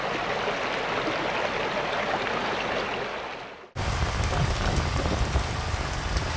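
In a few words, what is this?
creek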